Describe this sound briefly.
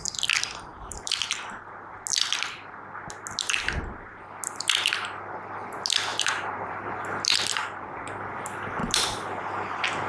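Close-miked wet mouth sounds.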